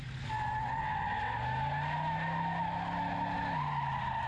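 Tires squealing loudly and steadily over a revving engine, as in a burnout. The engine note rises about one and a half seconds in, holds, and drops back near the end.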